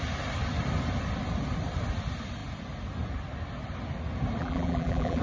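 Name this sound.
gas well blowout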